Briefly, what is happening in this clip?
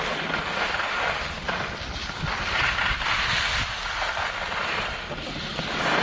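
Wind buffeting a GoPro's microphone while skiing downhill.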